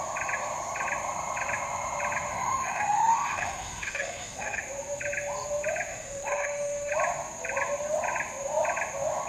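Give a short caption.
Tropical rainforest insect chorus.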